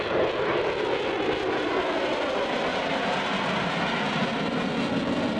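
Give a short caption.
Twin-engine F-14 Tomcat jet fighter passing with afterburners lit: a loud roar that swells in with a falling pitch as it goes by, eases off.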